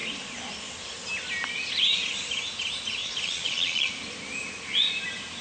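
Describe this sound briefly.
A chorus of many songbirds calling at once in spring woodland.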